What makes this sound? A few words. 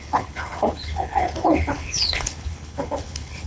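chicken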